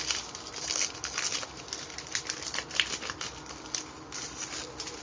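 Foil wrapper of a Yu-Gi-Oh! booster pack being torn open and crinkled in the hands, a run of crackly tearing and rustling that thins out near the end.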